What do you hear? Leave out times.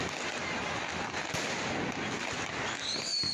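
Aerial fireworks.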